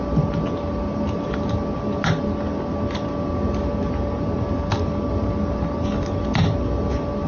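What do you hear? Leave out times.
Scattered small clicks and taps of a screwdriver and the wheel as the beadlock ring screws on a 2.2-inch RC crawler wheel are tightened one by one.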